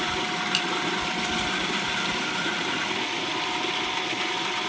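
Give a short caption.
Electric food processor running steadily with a constant motor whine, chopping a thick paste of wild garlic, almonds and olive oil into pesto.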